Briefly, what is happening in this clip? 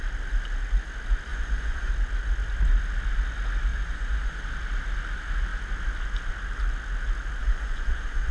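Steady rushing of fast river current over a rocky bed, with a deep rumble underneath.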